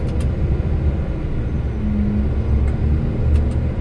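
Steady low rumble of a truck's engine and tyres heard from inside the moving cab, with a faint hum that fades in and out and a few light clicks.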